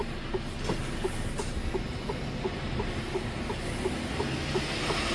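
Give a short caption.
Steady engine and road rumble heard inside a moving truck cab, with a faint regular ticking.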